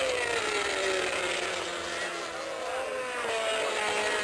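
800cc four-stroke MotoGP racing motorcycles passing at speed: one bike's engine note drops in pitch as it goes by, and a second bike's note rises about three and a half seconds in, then falls as it passes.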